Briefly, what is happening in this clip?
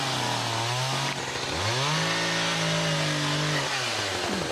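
Chainsaw revving and cutting, its pitch sagging under load in each cut and climbing again as it frees.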